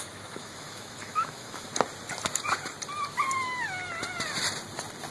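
Chihuahua puppy whimpering faintly: a short high squeak about one and a half seconds in, then a drawn-out falling whine around the middle, over scattered soft clicks.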